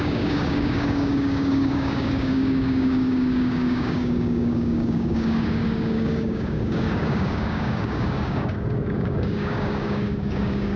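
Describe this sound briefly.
Onboard sound of a sport motorcycle at speed: the engine holds a steady high note under heavy wind rush.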